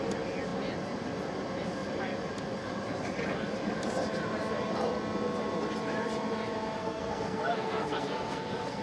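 A BART train car running at speed, heard from inside the car: a steady rumble of wheels on rail with a few steady whining tones over it. The tones shift a little about seven seconds in.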